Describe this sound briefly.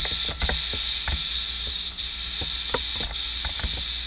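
Gravity-feed paint spray gun hissing as it sprays polyester primer.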